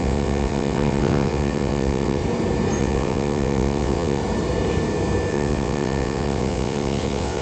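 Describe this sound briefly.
Steady machine rumble with a low hum.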